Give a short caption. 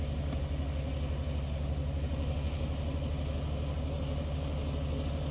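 Tugboat North Carolina's diesel engine running with a steady, deep drone, heard from close alongside the hull.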